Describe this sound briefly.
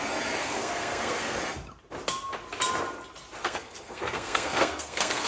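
Vinyl wrap film crinkling and rubbing in scattered short bursts as it is worked by hand over a car fender.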